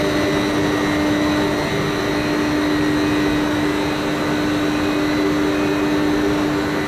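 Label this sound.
train power car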